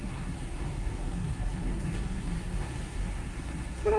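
Steady low rumble of a moving car heard from inside the cabin, then one short, loud horn toot near the end.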